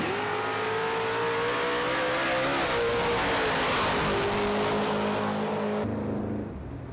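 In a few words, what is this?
race car engine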